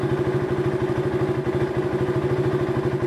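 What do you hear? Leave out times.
KTM Duke 200's single-cylinder engine idling steadily in neutral.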